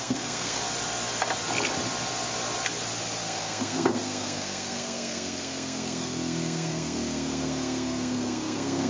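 Bench grinder motor running with a steady hum, with a few sharp knocks in the first half of handling at the grinder.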